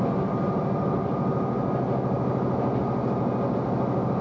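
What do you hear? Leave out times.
Tsugaru Railway diesel railcar running at speed, heard from inside the cabin: a steady engine drone with a constant hum and rail running noise.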